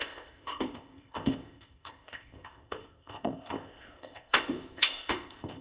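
Irregular small clicks and taps, about two a second, from a hairpin clip being worked onto the riding mower deck's mounting pin.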